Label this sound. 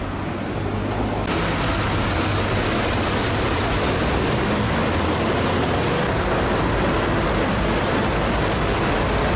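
fire engine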